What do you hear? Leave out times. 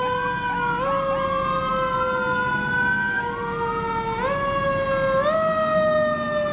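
Fire truck sirens sounding as the ladder truck passes.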